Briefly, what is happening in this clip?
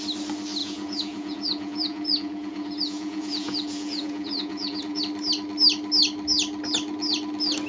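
Baby chicks peeping.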